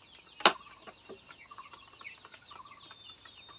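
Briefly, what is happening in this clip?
Wooden and bamboo slats knocking and clattering as they are handled and laid on a coop floor frame: a few sharp knocks.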